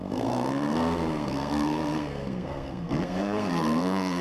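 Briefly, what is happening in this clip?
Kawasaki KX250F four-stroke single-cylinder dirt bike engine revving up and down hard as it is ridden round a motocross track, heard from the rider's helmet.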